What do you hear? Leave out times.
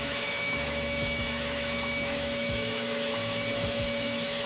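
DATRON high-speed CNC milling spindle running steadily as a small end mill cuts an aluminium flange part.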